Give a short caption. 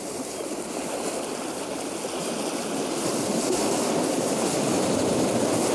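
Ocean surf: a rushing wash of water that swells and falls back several times as the waves come in.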